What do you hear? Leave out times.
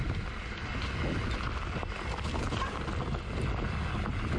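Wind buffeting the microphone with a heavy, uneven low rumble and a few sharp knocks.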